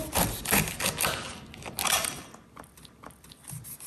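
Large kitchen knife cutting down through pineapple rind: a run of crisp crunching cuts, fainter and more scattered in the second half.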